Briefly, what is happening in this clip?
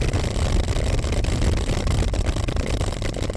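Bicycle coasting fast down a gravel road: heavy wind buffeting on the bike-mounted camera's microphone, mixed with a dense crackle of tyres on loose stones, loud and steady.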